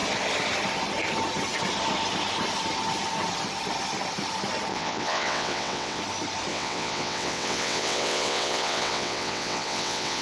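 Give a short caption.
Mobile inclined belt conveyor with a chevron-cleated rubber belt running empty.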